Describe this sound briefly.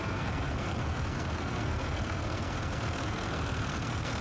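Old tractor engines running at low revs, a steady loud rumble.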